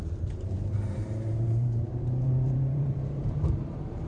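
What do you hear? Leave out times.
2018 Honda Civic's engine and road noise heard inside the cabin while driving. The engine hum rises in pitch as the car accelerates.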